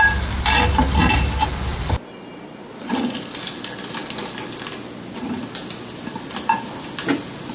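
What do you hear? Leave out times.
Butter sizzling in a cast-iron skillet under a slice of French toast.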